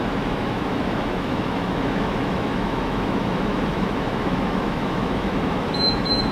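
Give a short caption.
Steady room noise of ventilation.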